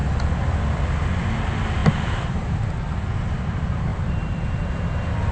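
A hand working the rear door trim of a Honda Mobilio: one sharp click about one and a half seconds in, over a steady low rumble.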